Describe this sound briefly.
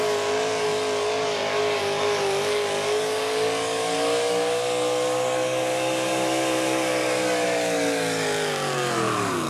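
Super stock gas pulling trucks' engines running at high revs while dragging a weight sled, two runs one after the other.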